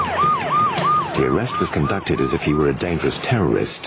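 A siren yelping in fast rising-and-falling cycles, about three or four a second, that stops a little under three seconds in.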